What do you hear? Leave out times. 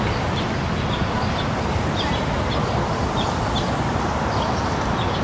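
Outdoor ambience: a steady background rush of distant traffic or wind, with small birds chirping now and then throughout.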